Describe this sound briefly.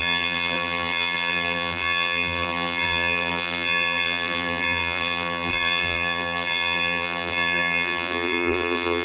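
A steam locomotive's brass bell ringing over and over, each stroke ringing on into the next.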